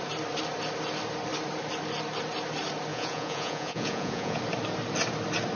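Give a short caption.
Hand ratchet clicking in short quick runs as bolts are turned down on an engine's intake, over a faint steady hum.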